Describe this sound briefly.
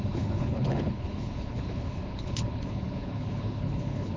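Car driving in the rain, heard through a dashcam: steady engine and road rumble with scattered faint ticks.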